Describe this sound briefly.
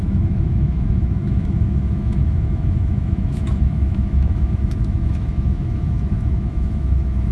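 Steady low rumble heard inside the cabin of a Boeing 777-300ER rolling along the runway just after landing, from the landing gear on the tarmac and the GE90 engines.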